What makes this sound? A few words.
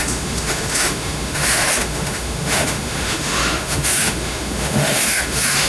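marker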